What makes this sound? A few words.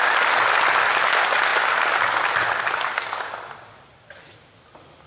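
applause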